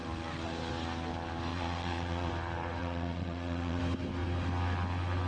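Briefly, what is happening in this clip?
Single-engine turboprop plane, a Cessna Caravan, taxiing with its propeller turning.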